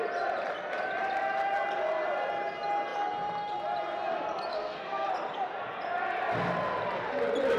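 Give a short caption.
A basketball bouncing on a gym floor, with voices echoing in a large hall.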